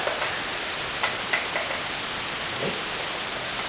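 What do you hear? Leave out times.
Light clicks and taps of plastic parts as a Visible V8 model engine is handled and fitted to its test stand.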